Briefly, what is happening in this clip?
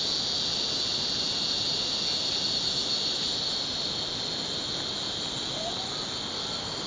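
Steady, high-pitched chorus of crickets at night.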